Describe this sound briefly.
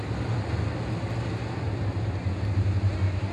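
A pack of dirt late model race cars' V8 engines running at low throttle as the field rolls in formation.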